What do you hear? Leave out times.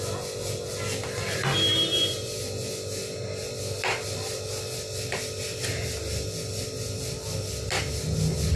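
Kitchen knife cutting through a brownie on a plate.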